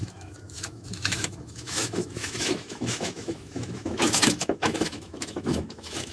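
Irregular knocks, clicks and rustling, loudest a little past four seconds in.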